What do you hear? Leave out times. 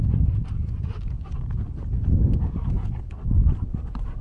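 A Giant Schnauzer panting close by while walking, with footsteps crackling on a stony path and a low, uneven rumble of wind on the microphone.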